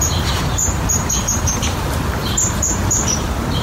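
Small birds chirping faintly: short, high chirps repeated at irregular intervals, over a low steady background rumble.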